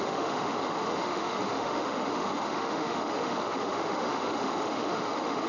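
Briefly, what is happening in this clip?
Clear, shallow river water flowing and rippling over a stony bed, a steady even rush.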